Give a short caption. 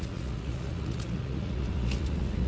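Engine and road noise inside a car's cabin while driving in traffic: a steady low rumble that swells and eases as the car speeds up and slows.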